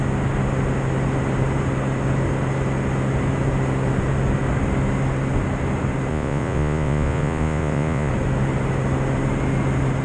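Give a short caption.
Light single-engine piston aircraft in level flight: a steady engine and propeller drone with a strong low hum, over a rush of air past the wing-mounted camera.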